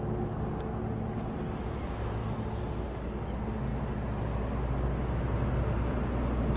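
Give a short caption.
Outdoor traffic ambience by the water: a motor vehicle passes.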